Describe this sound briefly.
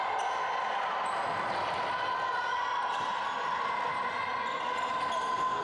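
A handball bouncing and thudding on the wooden court floor during play, with players' voices, over a steady drone that runs throughout.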